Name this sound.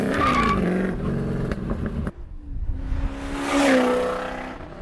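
car exhaust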